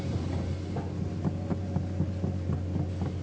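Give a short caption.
Komatsu PC210 excavator's six-cylinder diesel engine running steadily at constant speed as the machine travels on its tracks, with frequent short knocks and clanks over it.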